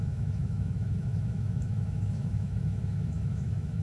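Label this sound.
rumble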